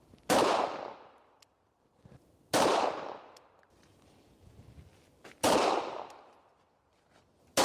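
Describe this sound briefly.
Five pistol shots from a 9 mm P-83 at an unhurried, uneven pace, each a sharp crack with a short echoing tail.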